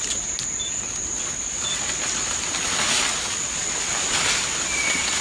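Forest ambience: a steady high-pitched insect drone, with soft rustling and a few short, faint bird chirps.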